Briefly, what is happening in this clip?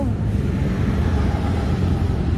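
Steady low rumble of motorcycle and vehicle engines with road traffic.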